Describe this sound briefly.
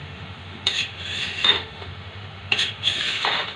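A metal spoon scraping and clinking against the side of a large metal pot while cooked biryani rice is turned over and mixed.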